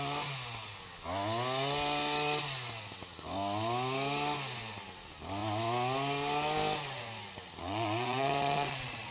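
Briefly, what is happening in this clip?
VST brush cutter's small petrol engine driving a tiller attachment through soil.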